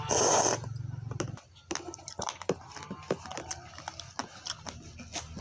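Close-miked chewing: one loud crunching bite about half a second in, then quieter wet mouth clicks and chewing.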